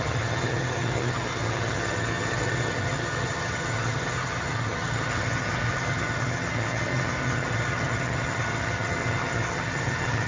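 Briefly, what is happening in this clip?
Steady hum of running machinery: a constant low drone with several steady higher tones over a hiss, unchanging throughout.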